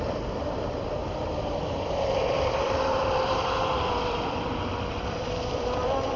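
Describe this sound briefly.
Traxxas M41 Widebody RC boat's brushless electric motor and propeller running at speed: a steady whine that wavers slightly in pitch, over a faint hiss.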